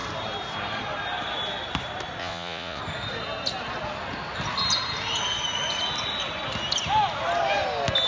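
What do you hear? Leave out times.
Volleyball play in a large, echoing sports hall.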